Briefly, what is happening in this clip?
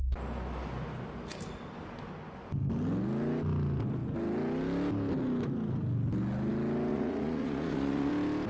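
Racing car engine accelerating hard up through the gears.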